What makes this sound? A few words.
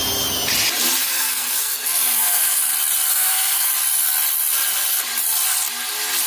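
drill sanding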